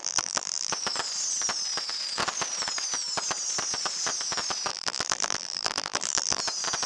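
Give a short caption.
Fireworks firing in rapid succession, a continual string of short whistles, each falling in pitch, over dense crackling pops.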